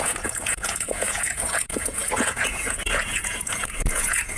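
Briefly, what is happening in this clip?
Close-up chewing and wet mouth sounds while eating a raw green chilli, with soft crackles of grilled chicken being pulled apart by hand.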